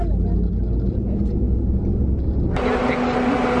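Low rumble of a coach's engine heard from inside its cabin, with a faint voice. About three seconds in it cuts suddenly to a steady hum with one held low tone.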